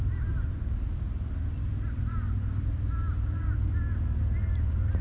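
Wind rumbling on the microphone, with birds giving a string of short, arched calls in the background.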